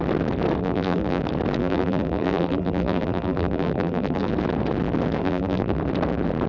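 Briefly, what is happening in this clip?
Bicycle rattling and juddering continuously over rough cobblestones at about 30 km/h, a dense steady clatter heard through a camera mounted on the bike.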